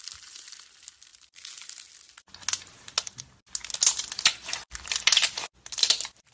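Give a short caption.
Crunchy slime packed with beads being squeezed, pressed and stretched by hand: dense crackling and crunching with sharp pops, in a run of short takes with brief breaks between them.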